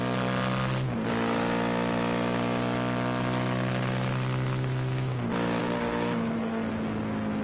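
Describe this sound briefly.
Victory Octane's V-twin through Trask 2-into-1 exhaust pipes.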